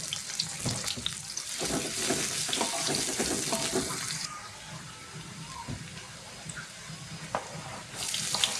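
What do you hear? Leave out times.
Sliced shallots, garlic and chilies sizzling in hot oil in a large wok, stirred with a spatula that scrapes and knocks against the pan.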